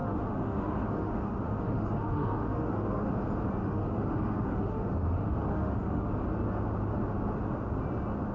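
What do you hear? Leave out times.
Steady road and engine noise inside a Toyota Tacoma pickup's cab while cruising on the highway: an even low rumble with a constant hum, unchanging throughout.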